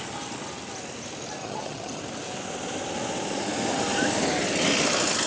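Street traffic noise: a steady wash of engine and road noise that grows louder over the last couple of seconds.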